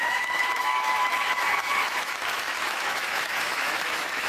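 Rink audience applauding a figure skater's finished programme, with one high-pitched call from the crowd rising and then held for about two seconds.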